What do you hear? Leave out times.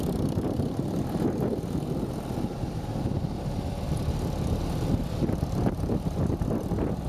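Steady engine and road noise of a moving car heard from inside its cabin.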